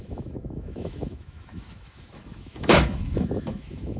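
A pickup's rear tailgate is shut with a single loud slam about three seconds in, after a few light knocks of handling.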